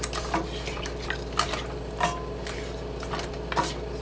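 Wooden spatula knocking and scraping against a frying pan while wet raw chicken pieces are turned over in their marinade, in scattered irregular clacks. A steady low hum runs underneath.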